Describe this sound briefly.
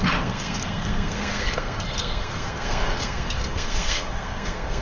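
A pet dog vocalising close by, with scattered light metallic clicks as food is set on a wire barbecue grill.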